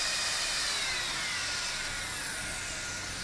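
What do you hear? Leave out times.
Hand-held hot-air plastic welding gun's blower motor running with a steady high whine.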